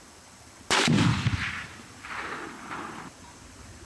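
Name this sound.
rifle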